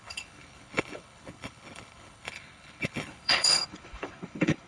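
Metal clinks from a ratcheting screwdriver and its socket being handled and knocked against the refrigerator's fittings: a few faint clicks at the start, a loud quick clatter of clinks about three and a half seconds in, and one more knock about a second later.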